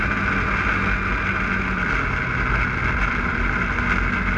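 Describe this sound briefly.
Snowmobile running at a steady riding speed. Its engine note holds nearly level, with small shifts in pitch.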